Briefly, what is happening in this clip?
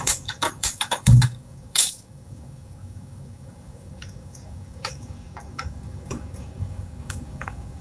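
Prestige pressure cooker lid being fitted and its handle closed and locked: a run of sharp metal clicks and knocks.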